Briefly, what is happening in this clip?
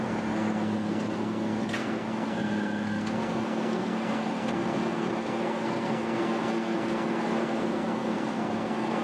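Timberjack 450C skidder's diesel engine running steadily as the machine travels, heard from inside its cab.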